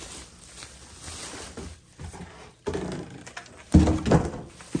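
Bubble wrap rustling as a wrapped frying pan is handled, with a few knocks and thumps; the loudest, a single thump, comes about four seconds in.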